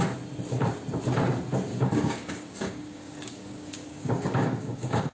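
Hands patting and pressing soft bread dough flat on a floured countertop, with rustling of baking paper: a string of irregular soft pats and taps, cutting off just before the end.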